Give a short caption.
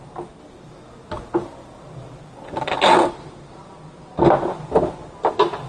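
A few irregular knocks and bumps and one longer scrape, from a hand-sized RC airboat's plastic hull and wire prop cage being picked up and shifted about on a tabletop.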